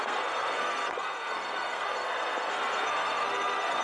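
Steady rushing flight-deck noise of a Boeing 767-300ER in descent, with a faint steady whine. A single sharp click comes about a second in.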